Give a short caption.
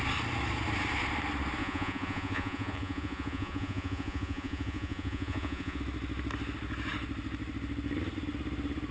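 Motorcycle engine running while riding.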